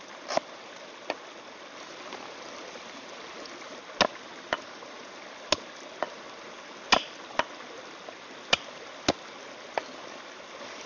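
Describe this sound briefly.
A knife chopping through ginger onto a thick round wooden chopping board: sharp knocks in short runs, with pauses between. Behind them is the steady rush of a stream.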